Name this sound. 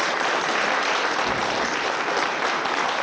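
audience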